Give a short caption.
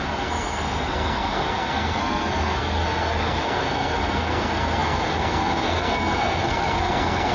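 A train running through the station.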